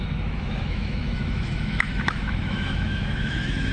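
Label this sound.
football kick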